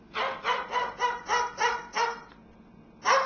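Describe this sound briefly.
White cockatoo imitating a dog's bark: quick volleys of four to eight short barks.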